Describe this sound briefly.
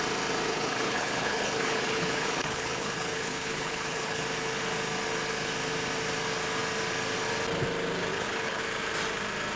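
Steady mechanical hum made of several held tones, like an engine running at idle.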